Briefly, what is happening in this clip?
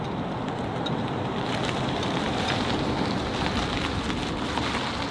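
Police pickup truck towing a twin-axle dog kennel trailer drives past.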